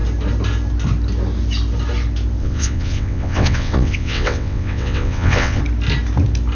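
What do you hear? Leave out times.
Irregular clatter, clicks and short rustles of small objects being handled, over a steady low hum.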